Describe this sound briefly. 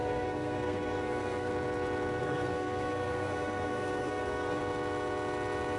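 Norfolk Southern diesel freight locomotive's multi-chime air horn blowing.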